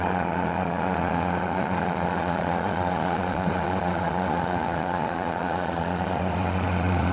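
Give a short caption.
Vintage Handy Hannah metal electric hair dryer running: a steady whir of its motor and fan blowing air, with a low electric hum underneath.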